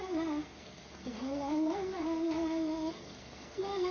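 A woman humming a tune: a short falling phrase, then a longer one that rises and holds a steady note, and another phrase starting near the end.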